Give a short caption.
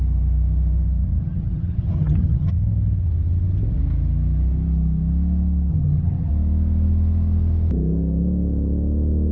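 Side-by-side UTV engine heard from onboard, its pitch rising and falling as the throttle is worked on and off along a rough dirt trail.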